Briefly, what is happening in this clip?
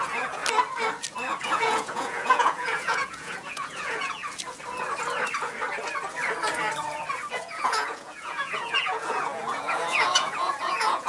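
A small flock of chickens, black Leghorn hens among them, clucking continuously with many short overlapping calls while foraging, with scattered small clicks in between.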